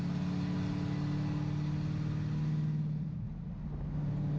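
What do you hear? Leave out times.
Race car's engine heard from inside the stripped, roll-caged cabin, running hard under load with its pitch rising and falling as the revs change.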